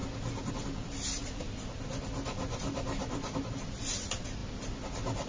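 Pen scratching on paper in quick, repeated hatching strokes, with a couple of longer strokes standing out.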